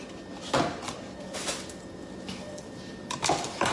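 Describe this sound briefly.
Small cardboard candle boxes being opened and handled: scattered light taps and clicks.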